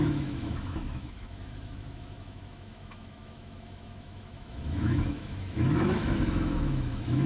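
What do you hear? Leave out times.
Mercedes-Benz S 500 Coupé's 4.7-litre twin-turbo V8 being started, heard from inside the cabin: a couple of clicks.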